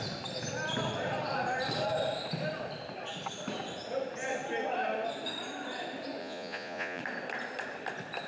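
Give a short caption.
Basketball game sounds in an echoing gym: a ball bouncing on the hardwood floor, sneakers squeaking and players' and spectators' voices calling out.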